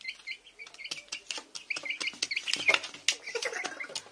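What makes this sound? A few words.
chicken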